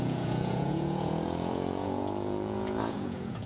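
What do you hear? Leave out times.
Motorcycle engine accelerating past.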